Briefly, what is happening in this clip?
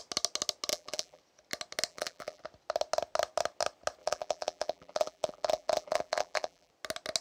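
Long fingernails tapping rapidly on a green plastic cosmetic toner bottle, in quick runs of clicks with short pauses between them, each run carrying the bottle's hollow ring.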